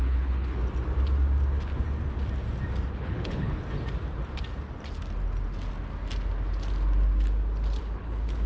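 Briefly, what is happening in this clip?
Wind buffeting an outdoor microphone: a heavy low rumble that swells and eases.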